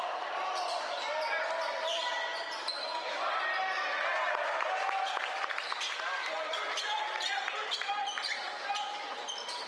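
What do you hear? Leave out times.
Basketball being bounced on a hardwood court during play, with scattered knocks of the ball, under the voices of players and spectators, all echoing in a large sports hall.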